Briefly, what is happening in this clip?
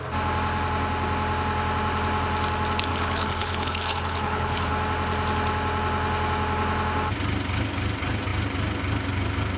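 An engine idling steadily.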